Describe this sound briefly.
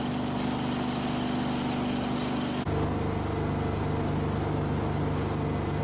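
Twin-shaft appliance shredder running: a steady mechanical hum of its drive over a hiss of grinding scrap.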